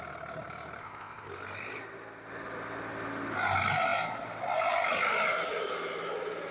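A tractor's diesel engine running steadily at idle. It is joined by a louder, irregular stretch of sound about halfway through.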